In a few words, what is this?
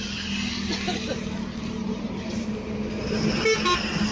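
tractor engine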